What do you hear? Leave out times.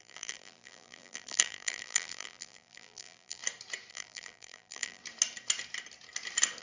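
Metal nut being spun by hand down a long threaded screw against a washer.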